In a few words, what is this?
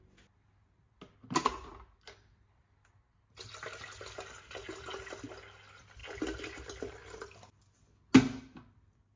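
water pouring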